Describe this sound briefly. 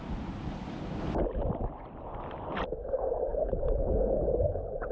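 Wind buffeting the microphone over waves and sloshing sea water.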